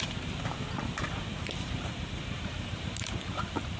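Chopped carrot pieces being tipped off a plastic plate into a pot of steaming water: a few short, sharp clicks and plops, with a small cluster of them about three seconds in, over a steady low rumble.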